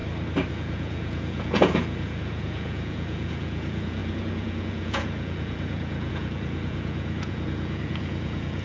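Blosi Zip self-propelled orchard platform's engine running steadily as it drives down the row. A few short knocks cut through it, the loudest about one and a half seconds in.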